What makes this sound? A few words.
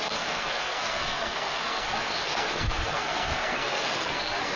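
stream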